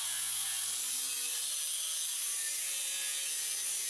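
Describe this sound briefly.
Angle grinder with a cut-off wheel cutting through the bent steel frame horn of a 1964 Impala's frame.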